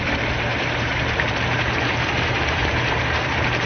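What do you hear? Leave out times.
Food and sliced red onion sizzling in hot oil in a frying pan.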